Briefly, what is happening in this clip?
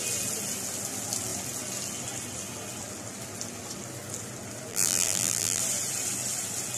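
Piyaju fritters of split-pea and onion batter sizzling as they deep-fry in hot oil.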